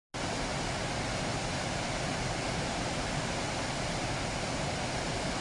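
A large river waterfall in spate after heavy rain: a steady, dense rush of water that cuts in a moment in and holds level.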